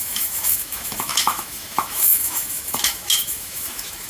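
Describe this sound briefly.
Siberian husky sniffing at close range in short hissy bursts.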